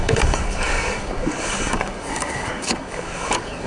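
Light clatter of a fish measuring board being picked up and handled on a boat: a few sharp knocks and clicks in the first half second, then faint scattered ticks and rustling.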